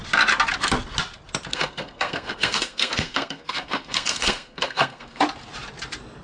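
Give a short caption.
Plastic case of an Xbox 360 being prised off its metal chassis with a flat-blade screwdriver: an irregular run of sharp clicks and knocks as clips snap and the blade taps and levers against plastic and metal.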